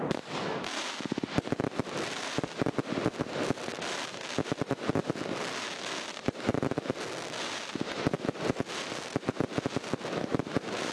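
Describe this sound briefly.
Professional fireworks display firing continuously: a dense, unbroken barrage of rapid bangs and crackle.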